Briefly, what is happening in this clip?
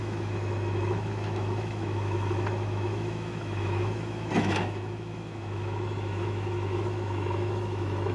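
JCB 3DX backhoe loader's diesel engine running steadily with a low, even hum while the backhoe arm digs into a dirt and gravel pile.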